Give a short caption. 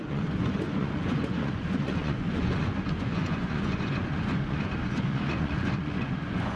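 Farm tractors' diesel engines running steadily, with the mechanical clatter of haymaking machinery.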